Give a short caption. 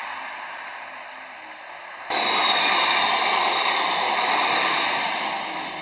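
Electric low-floor tram running on track, a steady rolling and motor noise that swells and fades as trams approach.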